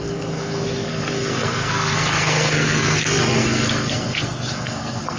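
A motor vehicle's engine passing by: a steady hum that grows louder to a peak about halfway through, drops slightly in pitch, then fades away.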